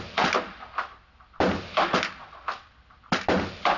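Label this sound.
gunshot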